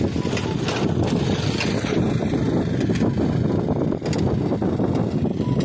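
Wind buffeting the microphone: a steady, rumbling noise.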